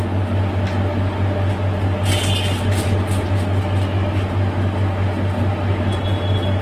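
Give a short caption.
Steady low hum, like a fan or appliance running in a small room.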